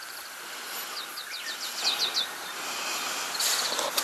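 A small songbird singing a run of about seven quick down-slurred whistled notes that grow louder, then a short fast trill, over a faint background hiss. A brief rustle comes near the end.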